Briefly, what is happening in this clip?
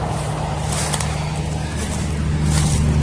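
Interstate highway traffic passing close by.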